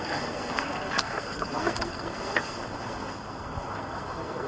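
Kayak paddling: water splashing off the paddle blades and lapping against the kayak's hull, with three sharp clicks in the first three seconds.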